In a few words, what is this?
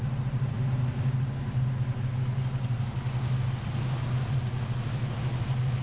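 boat engine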